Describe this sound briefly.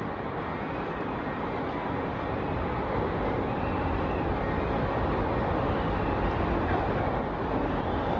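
Chicago 'L' rapid-transit train running over the elevated track structure, a steady rumble of wheels on steel rail.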